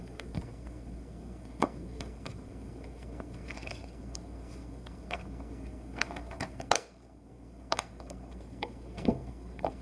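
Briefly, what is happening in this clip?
A plastic DVD case and its paper insert being handled, making scattered clicks, taps and brief rustles.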